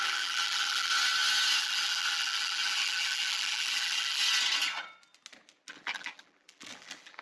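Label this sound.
circular saw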